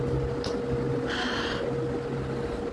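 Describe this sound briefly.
Steady hum and room noise at one constant pitch.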